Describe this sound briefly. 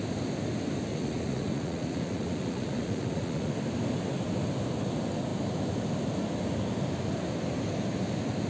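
Steady rushing noise of water pouring over a dam's overflowing spillway.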